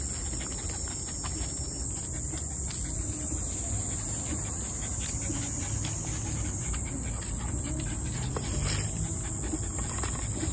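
Insects buzzing: a steady, high-pitched chorus that does not let up. Under it are faint scuffs and taps of footsteps on rock and dry leaves.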